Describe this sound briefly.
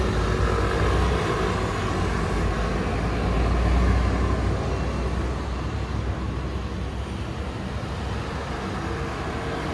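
Mixed road traffic of scooters and cars passing through an intersection: a steady run of engines and tyres.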